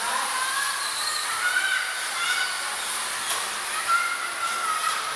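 Electric bumper cars running around an indoor rink: a steady hissing din, with faint distant voices calling over it.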